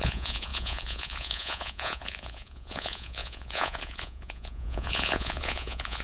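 Trading-card pack wrapper being torn open and crinkled in the hands: an irregular run of crackles and rustles, pausing briefly twice.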